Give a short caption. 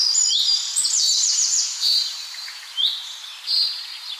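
Birdsong: repeated rising whistled notes and quick trills over a faint steady hiss.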